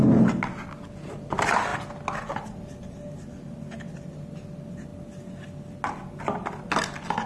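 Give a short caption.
Phone packaging and accessories being handled by hand: irregular rustles, taps and clicks of a plastic-bagged USB cable and a cardboard box and tray.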